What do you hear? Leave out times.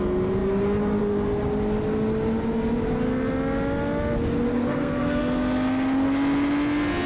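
Kawasaki ZX-10R's inline-four engine running hard at highway speed over heavy wind rush. Its pitch climbs steadily under throttle and drops back sharply a few times at gear changes.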